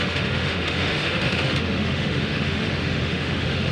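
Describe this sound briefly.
Heavy rain pelting a car's roof and windshield, heard from inside the cabin over a steady low engine and road hum. The rain swells louder a few times.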